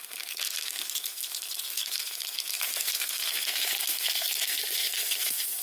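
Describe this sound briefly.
Spruce resin sizzling and crackling as it is poured onto hot embers.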